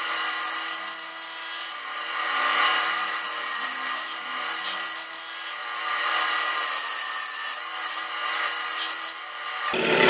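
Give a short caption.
Wood lathe running with a steady motor whine while a hand-held gouge cuts into a spinning block of 2x8 construction lumber, hollowing a bowl-shaped recess, with a rough scraping hiss from the cut.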